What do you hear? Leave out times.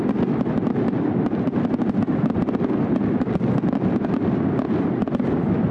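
Aerial fireworks display: a dense, unbroken barrage of overlapping shell bursts and crackle.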